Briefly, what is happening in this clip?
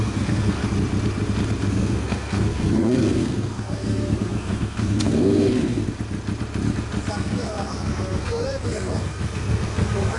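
Inline-four motorcycle engine idling steadily, freshly started.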